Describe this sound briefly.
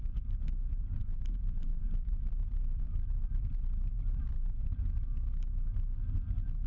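Steady low rumble of a vehicle moving along a road, with wind on the microphone and many small ticks and knocks throughout.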